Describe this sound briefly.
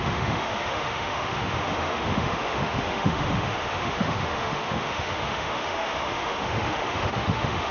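A stream rushing over rocks: a steady, even wash of water noise, with a low rumble underneath that comes and goes.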